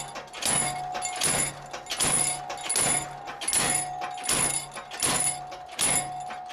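Steady, evenly spaced hammer blows, about ten in all, one every three-quarters of a second or so, driving a spring tenoning swage that closes on a red-hot bar to forge a round tenon. Each blow is a sharp clang that leaves a ringing tone behind it.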